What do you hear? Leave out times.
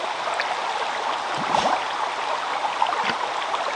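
Shallow stream running steadily over stones and gravel, with a few short knocks and splashes.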